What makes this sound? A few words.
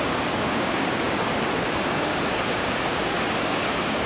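wind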